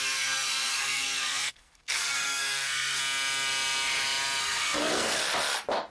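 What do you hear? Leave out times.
Bosch EasySaw 12 cordless 12 V multi-purpose saw, fitted with a fine scrolling blade, running and cutting curves in a wooden board.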